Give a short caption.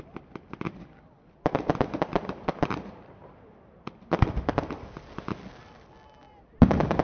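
Professional fireworks display: volleys of rapid bangs and crackles.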